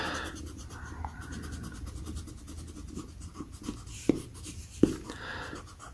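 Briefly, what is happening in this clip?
Pencil scratching over drawing paper in short strokes, faint.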